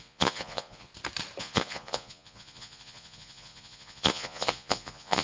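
Paintball markers firing: a short burst of pops about half a second in, a single sharp shot a little later, then a rapid string of shots in the last second and a half.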